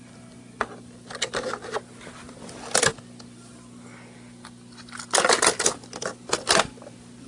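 Handling noise from a Teddy Ruxpin toy: scattered plastic clicks and knocks, with a quick run of sharp clicks about five to six and a half seconds in, over a faint steady hum.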